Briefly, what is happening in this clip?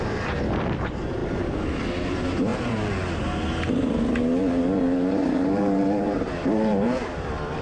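Dirt bike engine running under riding, its pitch rising and falling with the throttle.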